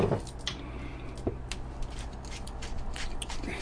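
Scattered light clicks and taps of a metal spoon and containers against a ceramic bowl and countertop while a salad dressing is adjusted and stirred. The strokes come irregularly, several a second.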